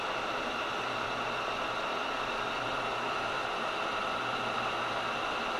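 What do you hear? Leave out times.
Kearney & Trecker milling machine running a carbide face mill across a cast iron machinist-square casting.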